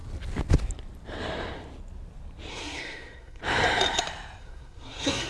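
A person breathing audibly close to the microphone, four long breaths, the third the strongest, after a single sharp knock less than a second in.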